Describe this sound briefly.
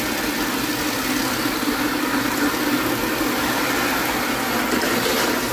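Yeedi K760x robot vacuum running as it drives across a hardwood floor: a steady whir of its suction motor with a low hum.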